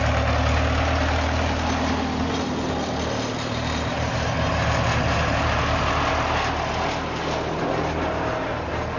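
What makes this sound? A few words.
tractor engine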